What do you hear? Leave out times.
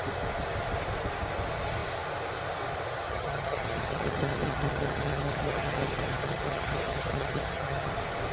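A cloth rubbed quickly back and forth over a fiberglass bathtub's gelcoat, a fast scratchy swishing.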